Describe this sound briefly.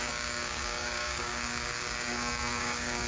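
Large Tesla coil firing continuous arcs into the air, its discharge making a loud, steady buzz.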